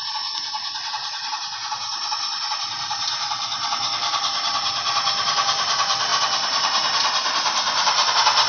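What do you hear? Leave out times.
Soundtraxx Tsunami sound decoder in an N-scale model steam locomotive playing steam locomotive sounds through its small onboard speaker, mixed with the rolling of a long string of model freight cars on the track.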